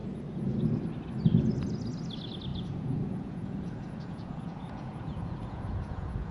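Low rumble of distant thunder, swelling briefly about a half and one and a half seconds in. A bird sings a quick falling trill of rapid notes around one and a half to two and a half seconds in.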